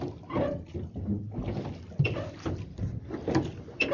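Irregular knocks and clunks of a small boat being handled on the water, with some water sounds.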